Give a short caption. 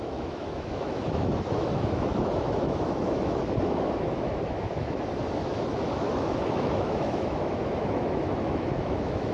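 Wind buffeting the microphone.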